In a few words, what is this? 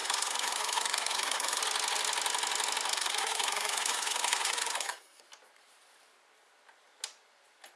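sewing machine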